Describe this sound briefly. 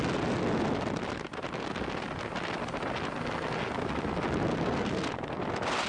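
Steady wind roar on the microphone of a BMW R1100RT motorcycle under way, with the bike's 1100 cc boxer-twin engine running faintly underneath.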